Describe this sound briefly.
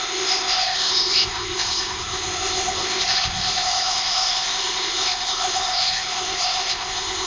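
Die grinder with a cutoff wheel running at a steady high whine.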